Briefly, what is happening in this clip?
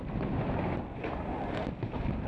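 Fireworks going off.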